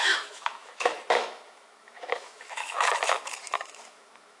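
Crinkling and rustling of a small jewelry box and its packaging being handled, in irregular bursts with a couple of sharp clicks about a second in.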